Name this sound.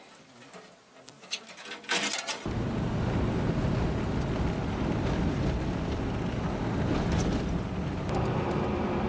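truck interior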